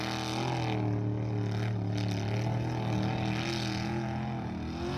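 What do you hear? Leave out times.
Lifted OBS Chevy pickup's engine running at high revs under load as the truck churns through deep mud, held mostly steady.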